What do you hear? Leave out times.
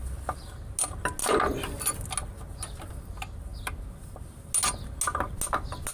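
Steel hand tools clinking and knocking against the clutch booster and its mounting under a truck.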